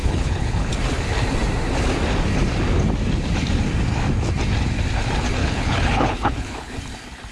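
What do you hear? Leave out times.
Mountain bike descending a dirt trail, heard through an action camera: wind rushing over the microphone along with tyres rolling on dirt and the bike rattling.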